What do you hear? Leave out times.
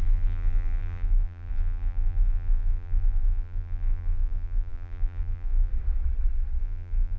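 Wind buffeting the microphone of a camera moving along a road, a steady low rumble with a fainter hiss of road noise above it.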